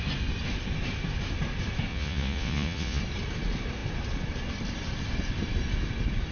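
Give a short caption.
Container freight wagons rolling past at a crawl, a steady low rumble of wheels on rail with faint steady high whines.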